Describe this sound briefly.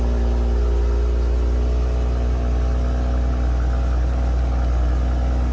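2023 BMW X5 xDrive40i's B58 3.0-litre turbocharged inline-six idling on a cold start, heard at the exhaust tailpipe.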